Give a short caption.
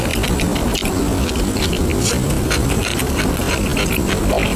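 A person chewing a mouthful of food close to the microphone, with many irregular wet mouth clicks and crunches.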